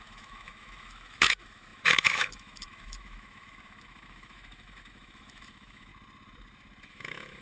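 Dirt bike engine running at low trail speed on a rough single track, with two loud, sharp scraping knocks about one and one and a half seconds in.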